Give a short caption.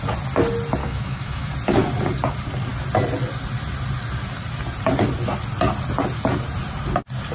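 Minced garlic sizzling in melted butter in a nonstick frying pan, stirred and scraped with a wooden spoon, with scattered sharp clicks over a steady sizzle. The garlic is frying until it turns golden.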